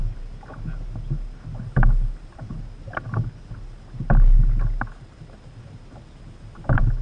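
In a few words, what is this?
water splashing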